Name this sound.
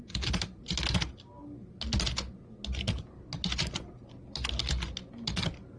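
keyboard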